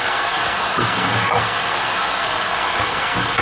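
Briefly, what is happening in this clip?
Chicken, cabbage and diced bell peppers sizzling steadily in a hot pan while being stir-fried.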